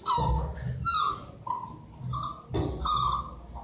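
A puppy whining and crying in a string of short, high whimpers, about one every half second, upset at being bathed. A couple of dull bumps come with them.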